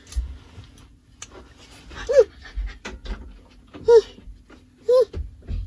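Four short, squeaky calls about a second apart, each rising and falling in pitch, over soft low bumps from handling the plush toy and bedding.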